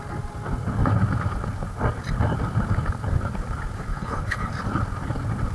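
Strong wind buffeting the microphone: an uneven low rumble that rises and falls in gusts, with a few faint clicks.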